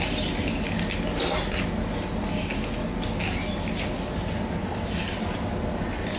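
Hand-eating sounds: soft wet squishes and small clicks as fingers mix and squeeze mashed potato and red lentil dal on a steel plate, with one louder click about a second in.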